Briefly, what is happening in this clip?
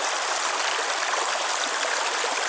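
Shallow, stony river running over rocks.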